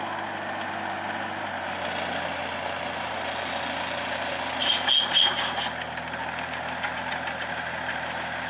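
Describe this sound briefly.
Diesel engines of heavy construction equipment, a directional drill and a mini excavator, running steadily, the engine note shifting a few times.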